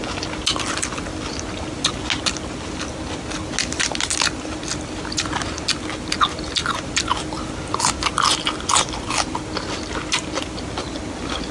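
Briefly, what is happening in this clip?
A person chewing crunchy food close to the microphone, crispy pata (deep-fried pork leg) and raw vegetables, with many short, irregular crisp crunches and mouth sounds.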